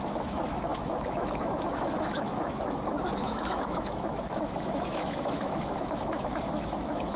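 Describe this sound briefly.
A large flock of ducks on the water, calling in a continuous busy chatter.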